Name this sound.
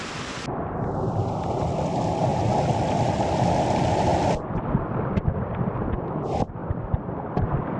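stream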